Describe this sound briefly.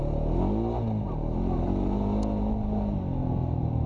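Honda Rancher 420 ATV's single-cylinder four-stroke engine running under way, revving up and dropping back several times as the throttle is worked.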